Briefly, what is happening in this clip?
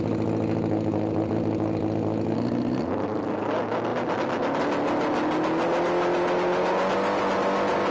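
Drag-racing motorcycle engines idling.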